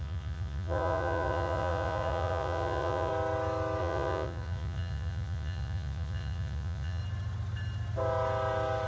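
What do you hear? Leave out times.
Kansas City Southern diesel locomotive's multi-chime air horn sounding the grade-crossing signal: long, long, short, long. Underneath runs the steady rumble of the diesel engines as the train rolls past.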